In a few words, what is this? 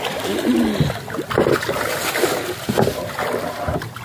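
wooden boat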